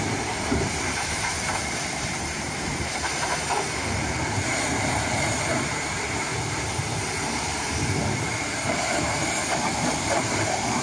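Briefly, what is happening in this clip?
High-pressure washer lance spraying water onto a truck's wheel and chassis.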